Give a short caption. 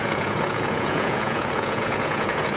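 Top Fuel dragsters' supercharged nitromethane V8 engines idling at the starting line: a loud, steady rumble with no revving.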